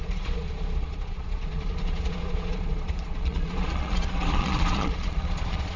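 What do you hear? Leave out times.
Pickup truck engine running while the truck is driven, heard from inside the cab as a steady drone with scattered small knocks and rattles.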